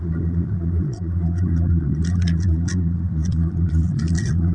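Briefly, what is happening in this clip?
Steady low rumble of a car driving, engine and road noise heard from inside the cabin, with scattered light clicks and rattles.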